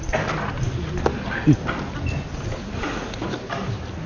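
Footsteps going up lecture-hall stairs amid scattered audience murmur, with a short falling vocal sound a little under two seconds in.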